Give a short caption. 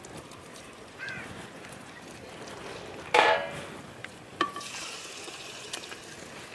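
Garlic murukku dough frying in oil in an aluminium pot, a steady low sizzle.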